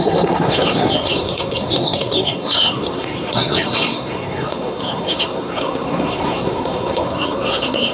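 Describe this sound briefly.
Songbirds calling around a birdbath: many short, high chirps and call notes scattered throughout.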